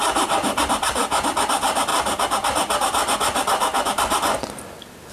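The small metal file of a Nextool Mini Flagship multitool rasping along the edge of a wooden stick in quick, even back-and-forth strokes, several a second. The filing stops about four and a half seconds in, and the file is cutting the wood well.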